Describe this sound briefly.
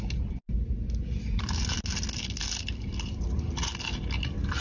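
Close-miked bites and chewing of Dubai-style filled chocolate bars: repeated crisp crunches as the chocolate shell and the crunchy pistachio-kataifi filling break between the teeth, over a steady low hum.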